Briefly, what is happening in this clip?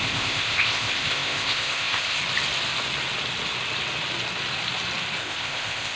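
Breaded chicken pieces deep-frying in hot oil in a wok: a steady crackling sizzle.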